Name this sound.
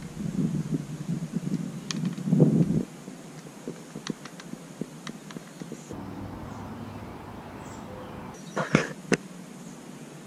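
footsteps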